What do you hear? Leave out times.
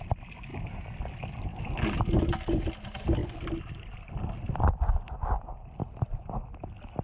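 River water sloshing and gurgling around a camera dipping in and out of the surface, with muffled underwater rumbles and scattered knocks.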